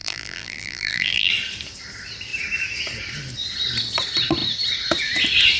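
A steady high insect drone with chirping bird or insect calls, and a handful of sharp clicks about three and a half to four and a half seconds in.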